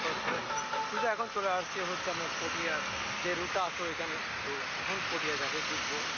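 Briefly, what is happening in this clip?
A man talking, with a steady wash of road traffic noise behind his voice.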